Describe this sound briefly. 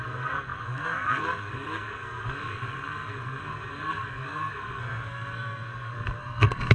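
Snowmobile engine running at speed, heard from on board, its pitch rising and falling with the throttle.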